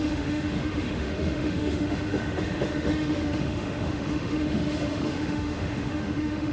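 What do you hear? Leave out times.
Union Pacific double-stack intermodal train cars rolling past at speed.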